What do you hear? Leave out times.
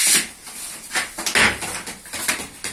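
Hands patting and pressing rounds of flatbread dough on a cloth: an irregular run of soft taps and pats, with a few sharper knocks.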